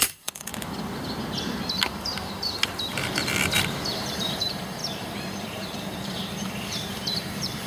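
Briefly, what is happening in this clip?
Kentucky flintlock rifle's lock being worked by hand: sharp metallic clicks, about a dozen at irregular intervals, a few of them much louder snaps, as the cock and frizzen are moved.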